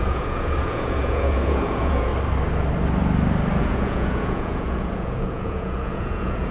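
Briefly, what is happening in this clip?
Steady low rumble with a hiss of continuous background noise, without distinct events.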